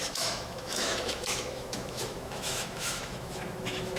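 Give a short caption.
Hands pressing and smoothing tape on a carbon fiber rear wing: irregular light clicks and rustles, with a few sharper taps.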